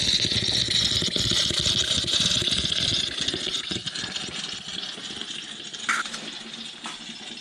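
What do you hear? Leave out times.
Motor oil pouring from a plastic jug into a tall plastic funnel and draining into the engine's oil filler.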